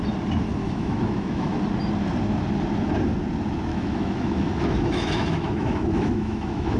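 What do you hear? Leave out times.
Peterbilt split-body garbage truck's diesel engine running steadily.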